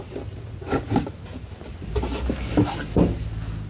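A wooden drawer being handled and slid back into a chest of drawers: light scraping with a few knocks, the sharpest about three seconds in. The drawer is a tight fit, with folded cardboard packed in beside its runners.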